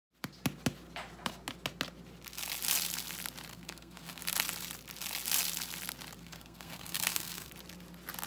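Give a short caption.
Crisp crusts of freshly baked homemade mini baguettes being squeezed and torn open by hand, giving a crispy sound.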